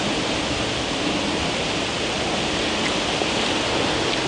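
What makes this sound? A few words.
ambience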